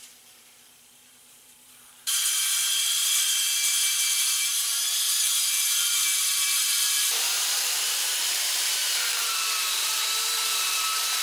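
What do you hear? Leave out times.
Handheld power saw cutting a sheet of aluminium.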